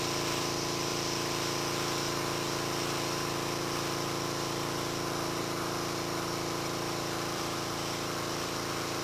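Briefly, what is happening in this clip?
Pressure washer running steadily: a constant pump-and-motor drone under the hiss of the spray nozzle blasting water onto concrete.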